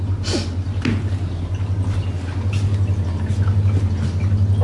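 A few sharp, light clicks or taps, the loudest about a second in, over a steady low hum.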